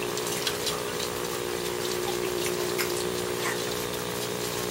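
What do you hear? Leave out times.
Aquarium filter running: a steady electric motor hum with water trickling and splashing in the tank.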